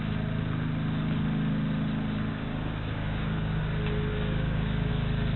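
Steady low background hum, with a faint higher steady tone joining about three and a half seconds in.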